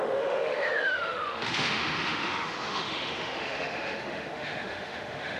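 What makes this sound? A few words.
explosion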